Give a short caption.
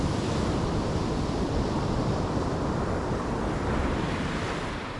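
Surf breaking on a sandy beach, with wind rumbling on the microphone.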